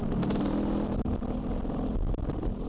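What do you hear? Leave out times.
Dirt bike engine revving up and dropping back again and again as the rider shifts through the gears, loud and close with wind rushing over the microphone.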